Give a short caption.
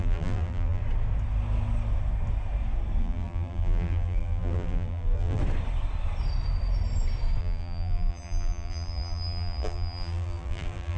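Double-decker bus under way, heard from inside: a steady low engine and road rumble with the occasional knock and rattle from the bodywork.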